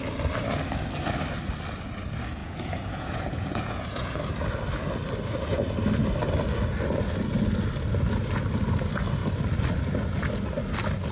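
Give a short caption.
Mahindra Thar running while driven off-road in four-wheel drive, a steady engine and road rumble.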